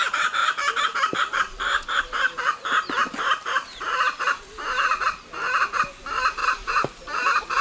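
Chicken clucking: a long, loud run of harsh clucks, about four a second, stopping just before the end.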